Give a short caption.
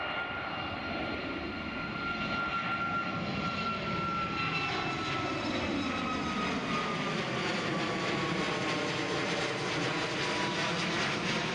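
Ryanair Boeing 737's twin turbofan engines at climb thrust as the airliner climbs away: a loud jet rush with a high fan whine that slowly falls in pitch.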